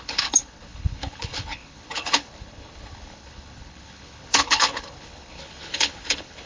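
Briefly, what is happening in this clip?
Small folding sheet-metal wood stove being unfolded and put together by hand. Its thin steel panels and legs make a series of sharp metal clicks and clinks.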